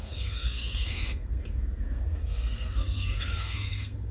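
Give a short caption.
A kitchen knife's steel edge scraping in long passes across a wet Japanese waterstone.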